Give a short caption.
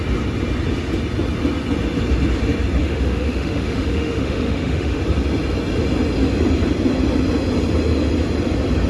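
Intermodal freight train's container wagons rolling past at speed: a steady rumble of wheels on the rails.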